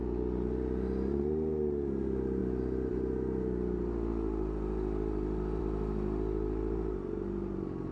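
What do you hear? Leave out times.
Kawasaki Ninja H2's supercharged inline-four engine under way in traffic, its pitch rising and falling with the throttle.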